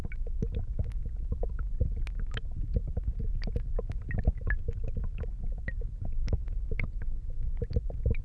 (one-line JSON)
{"title": "Vyžuonos, Lithuania, on ice and under", "date": "2019-03-03 16:10:00", "description": "little, half frozen dtreamlet covered with tiny ice. the first half of the recording is made with two omni mics and the second half is made with two contact mics on ice and hydrophone in the streamlet", "latitude": "55.57", "longitude": "25.50", "altitude": "94", "timezone": "Europe/Vilnius"}